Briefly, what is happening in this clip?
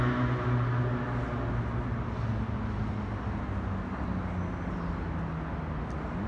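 Outdoor traffic noise.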